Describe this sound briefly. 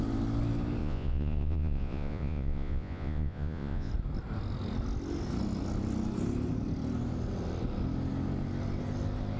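Motorcycle engine under way, heard from on the bike: the revs climb and drop again and again as it is accelerated through the gears.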